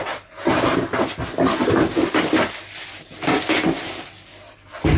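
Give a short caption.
Parts and packaging of a flat-pack table being handled while it is unboxed: irregular rustling, scraping and knocking of cardboard, plastic wrap and panels.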